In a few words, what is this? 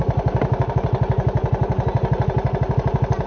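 motorcycle engine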